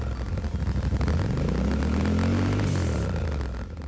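Yamaha Ténéré 700's parallel-twin engine running through its stock exhaust, revved once: the pitch rises from about a second in, then falls back toward idle near the end.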